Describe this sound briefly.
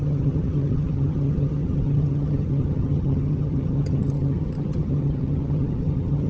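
Steady, low rumble of an Airbus A319-131 airliner, its IAE V2500 engines and airflow heard from inside the passenger cabin.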